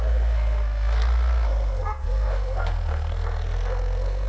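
Low, steady rumble of a GAZ-63 army truck's inline-six petrol engine as the truck drives away. Over it, a dog whines and yips repeatedly.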